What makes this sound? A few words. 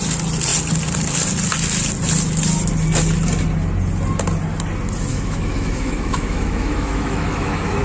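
bubble wrap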